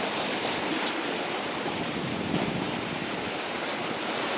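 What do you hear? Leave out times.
Sea waves breaking and washing among rocks at the shoreline.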